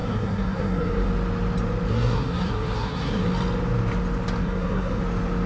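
HEPCO HLB95B backhoe loader's diesel engine running steadily under load while the boom lifts and swings a suspended cabin, with a constant low hum and a steady higher whine. A few faint clicks of metal come near the end.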